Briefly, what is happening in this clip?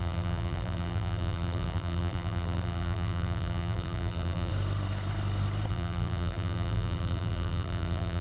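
Motorcycle engine running at a steady, even pace while the bike rides along a dirt track, heard from a camera mounted on the bike.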